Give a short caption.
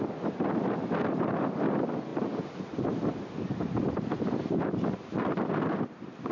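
Wind buffeting the microphone in irregular gusts, a rough rumbling noise that rises and falls.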